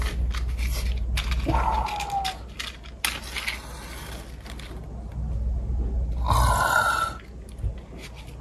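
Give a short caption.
Matches being struck on a matchbox again and again: short scrapes and clicks.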